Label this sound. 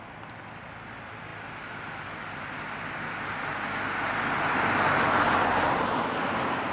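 car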